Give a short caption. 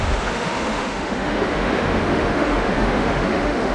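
Shallow limestone spring creek running over riffles and rocks: a steady rush of flowing water.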